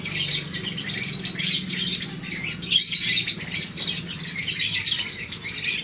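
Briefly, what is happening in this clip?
Many lovebirds chirping at once, a dense, continuous chatter of rapid high chirps.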